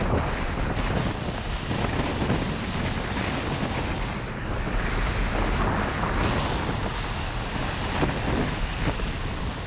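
Wind buffeting the microphone of a camera carried by a skier moving downhill. A rough hiss of skis sliding and scraping on snow runs under the rumble.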